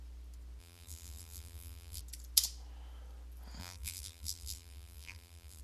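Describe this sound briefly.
Computer keyboard being typed on in slow, scattered keystrokes.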